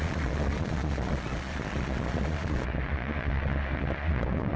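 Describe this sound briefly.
Loud, steady roar of Niagara Falls heard up close, with heavy wind buffeting and crackling on the microphone.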